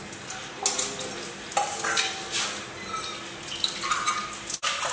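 Steel utensils clinking and scraping together in a stainless-steel sink as they are washed by hand, with a few short ringing clinks, while water runs from the tap.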